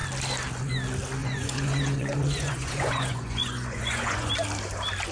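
Small waves lapping gently on a sandy river shore, under a steady low engine hum. A bird chirps over and over, about twice a second.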